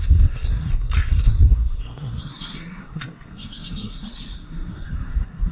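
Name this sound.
bird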